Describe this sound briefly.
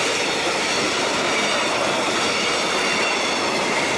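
Empty alumina freight train approaching and passing.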